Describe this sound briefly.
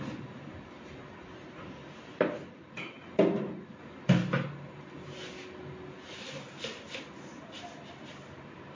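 Kitchen utensils being handled on a counter: about a dozen separate knocks and clinks of pots, lids and jars being picked up and set down, irregularly spaced, over a steady low background hum.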